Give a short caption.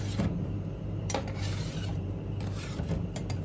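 Metal spatulas scraping and chopping on the steel cold plate of a rolled-ice-cream station, working freezing Pepsi into ice cream.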